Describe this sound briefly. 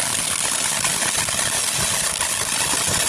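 Top Gun TG4226 Soda Fountain, a 500-gram firework fountain, burning: a steady hiss of spraying sparks with dense crackling throughout. The sound changes a few times as the effects change.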